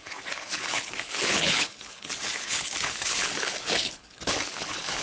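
Yellow padded paper mailer crinkling and tearing as it is pulled open by hand, with dense rustling that is loudest about one and a half seconds in.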